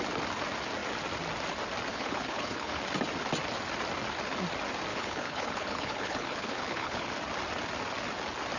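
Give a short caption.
Rain falling steadily.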